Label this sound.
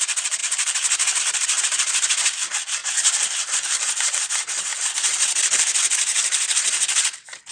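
sanding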